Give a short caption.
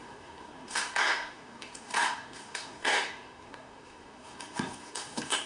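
A knife cutting a bottom fin off a whole Chinook salmon.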